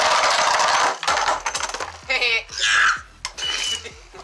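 Two Beyblade Burst spinning tops whirring and clashing in a plastic stadium: a dense grinding whir for about the first second, then a run of sharp metallic clacks and rattles as they collide and skid around the dish.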